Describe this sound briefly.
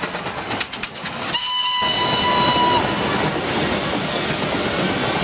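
FS Class 740 steam locomotive running in with a fast, even beat.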